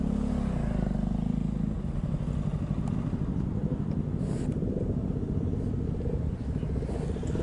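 Motorcycle engines idling steadily, the rider's own single-cylinder KTM RC sport bike among several others; near the end another engine's note rises as a bike pulls up.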